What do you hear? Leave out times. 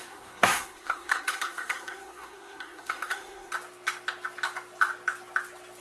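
A spoon knocking and clicking against an enamelled pot while the vegetables are worked over.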